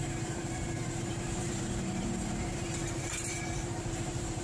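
A small engine running steadily with a constant hum and low rumble. A single light metallic clink about three and a half seconds in.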